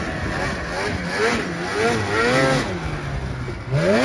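Snowmobile engine revving up and down again and again as the sled crosses the slope and hits an off-camber jump, climbing steeply in revs about three and a half seconds in.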